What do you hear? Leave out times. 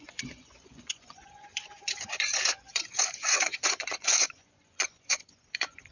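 Metal spoon clinking and scraping against a steel bowl of cooked moringa leaves.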